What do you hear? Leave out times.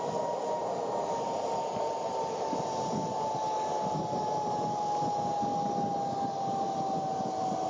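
Zip-line trolley pulleys running along the steel cable, with wind rushing over the microphone.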